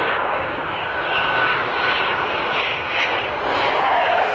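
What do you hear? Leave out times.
McDonnell Douglas F/A-18 Hornet's twin jet engines as the fighter flies by low. The noise eases off.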